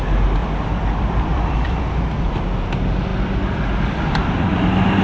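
Steady rumble of road traffic, with an engine note growing louder near the end and a few small clicks.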